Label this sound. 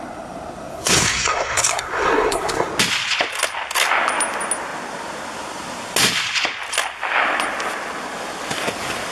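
rifle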